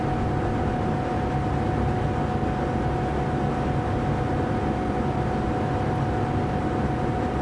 place-roof
recording-H4N Handy Recorder
situation-sound pickup from the noise of the air conditioner
techniques-stereophonic pickup
Caldas da Rainha, Portugal, 28 February 2014, 14:30